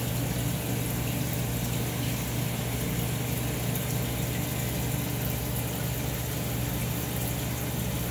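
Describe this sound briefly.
Aquarium filter pump running: a steady low hum with an even water hiss, unchanging throughout.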